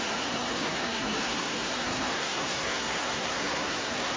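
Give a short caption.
Steady, even roar of an F-35B's jet engine and lift fan in a vertical-landing hover, with a faint high whine over it.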